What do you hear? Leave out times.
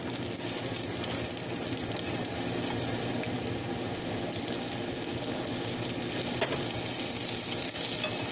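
Garlic butter sizzling as it melts in a frying pan on gentle heat, stirred with a fork.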